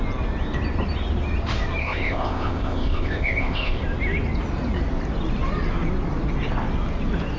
river Drava, Na Otok, Maribor - riverside ambience
late afternoon spring ambience at river Drava, Maribor, rumble of distant thunder.
(Sony PCM D50, Primo EM172)